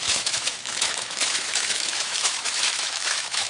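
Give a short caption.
Baking paper crinkling and rustling continuously as it is folded and wrapped by hand around a halved sweet potato.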